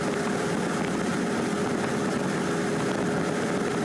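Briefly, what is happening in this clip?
Cessna 150's four-cylinder Continental O-200 engine and propeller running steadily at cruise, heard from inside the cabin as an even, unchanging noise with one steady hum.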